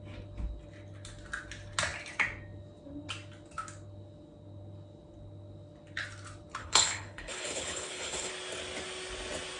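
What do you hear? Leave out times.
Eggs cracked on the rim of a glass bowl: a series of sharp taps and shell cracks.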